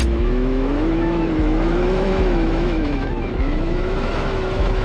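Can-Am Maverick X3 Turbo RR side-by-side, its turbocharged three-cylinder engine pulling at low speed on a dirt trail. The engine note rises, dips once about halfway through, then climbs and holds. A heavy low rumble of wind and terrain runs under it on the outside-mounted microphone.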